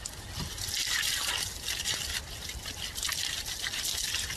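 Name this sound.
garden hose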